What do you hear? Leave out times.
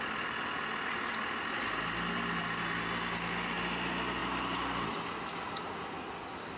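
City street traffic noise, a steady hum of passing cars that slowly grows louder.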